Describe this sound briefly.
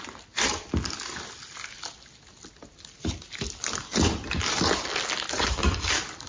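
Hands squeezing and kneading a large mass of glossy slime mixed with clay in a glass dish: irregular squishes and sharp little pops as air is pressed out of it.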